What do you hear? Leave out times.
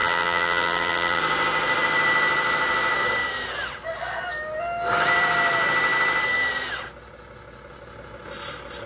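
A 1/10-scale RC truck's motor and gearbox whining as it is driven.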